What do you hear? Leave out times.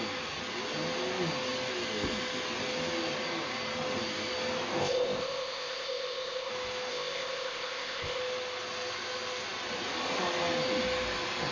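Vacuum cleaner running steadily: a constant whirring hiss with a steady mid-pitched motor whine.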